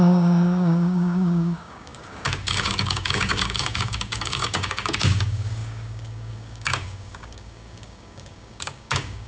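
Typing on a computer keyboard: a quick run of keystrokes for about three seconds, then a few single clicks spaced apart. Before it, a man's drawn-out hummed "uh" fades out about one and a half seconds in.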